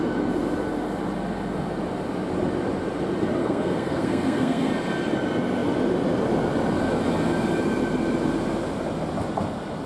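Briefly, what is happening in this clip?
ČD InterPanter electric multiple unit running into the station past the platform.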